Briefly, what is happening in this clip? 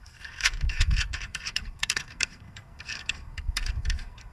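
Small metallic clicks and light rattles of hand-unscrewed mounting knobs and fittings being taken off a racket frame on a portable stringing machine.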